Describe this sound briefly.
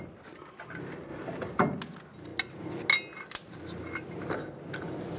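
Metal clinks and knocks as a rusty truck steering knuckle and wheel hub are worked loose and slid off the front drive axle.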